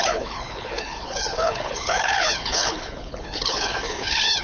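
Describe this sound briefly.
A flock of common cranes calling.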